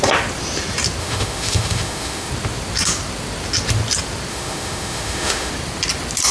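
Scattered small, sharp metallic clicks as a steel snap ring is worked around the edge of an impact driver's 1/4-inch hex collet and seated in its groove, with a louder click midway and another near the end.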